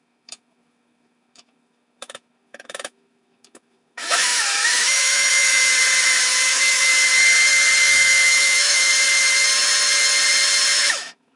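A 350-watt personal blender runs for about seven seconds, blending a liquid blueberry smoothie. The motor starts with a short rising whine, then holds a loud, steady high whine before it cuts off. Before it starts there are a few light knocks and clicks.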